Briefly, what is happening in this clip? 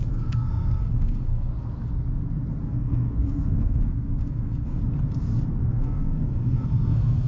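Hyundai Creta's 1.5-litre four-cylinder petrol engine and tyres under way on the road, a steady low rumble with scattered light clicks and knocks.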